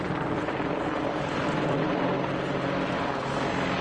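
AH-64D Apache Longbow attack helicopter's rotors and twin turboshaft engines running under display power as it pitches through a steep aerobatic manoeuvre. It is loud and steady, with a low tone that grows stronger about two seconds in.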